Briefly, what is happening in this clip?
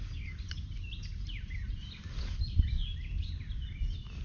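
Small birds chirping in a reed bed over a steady low rumble.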